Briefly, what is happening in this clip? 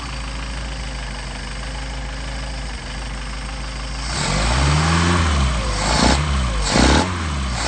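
Mercedes-Benz 190SL four-cylinder engine idling steadily on its twin Solex carburetors while it warms up, shaking enough to shake the camera.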